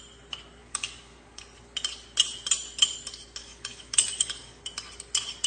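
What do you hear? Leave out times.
Metal spoon clinking against a ceramic cup, many quick irregular strikes, each with a short ring.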